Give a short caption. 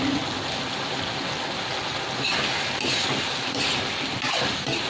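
A metal spatula scraping and stirring diced vegetables in a metal wok, in repeated quick strokes, over a steady sizzle of the simmering sauce.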